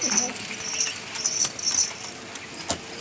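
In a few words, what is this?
pigeon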